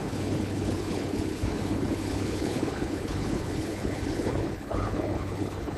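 Outboard motor of an inflatable rescue boat running with a steady hum, under the rush and splash of rough water as the boat pushes through waves, with wind buffeting the microphone.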